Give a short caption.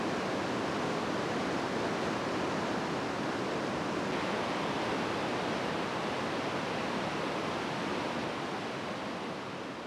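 Bow River whitewater rushing over rapids: a steady, dense rush of water.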